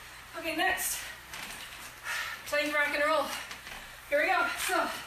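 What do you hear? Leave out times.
Indistinct voice in five short bursts of a word or two each, with pauses between them.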